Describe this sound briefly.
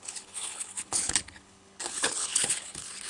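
Sheets of copy paper and folded paper airplanes being handled, rustling and crinkling in irregular bursts, with a few light knocks on the table.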